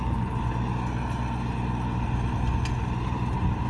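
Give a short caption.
Kubota A211N compact tractor's diesel engine running steadily under load as it pulls a tillage implement through dry soil.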